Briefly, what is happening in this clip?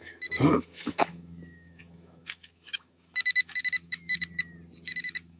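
Quest Xpointer Max pinpointer beeping in quick pulses as it is probed through the dug soil.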